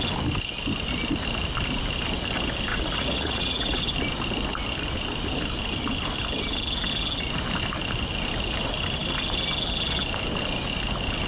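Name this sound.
insects and wild boar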